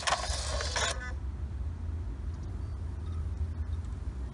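Alpine six-disc CD changer taking its magazine: a sharp click about a third of a second in, a second of sliding mechanism noise, then faint ticking over a steady low hum as the changer starts cycling through the discs. This cycling without playing is the fault being chased.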